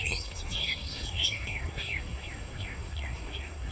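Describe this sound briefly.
Several songbirds singing at once in a spring morning chorus, with quick runs of short falling notes and repeated chirps overlapping all the way through. A steady low rumble lies underneath.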